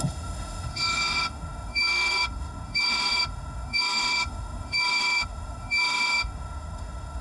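Honda CRX dashboard warning chime beeping six times, about once a second, after the ignition key is switched on; a click of the key turning comes just before the beeps.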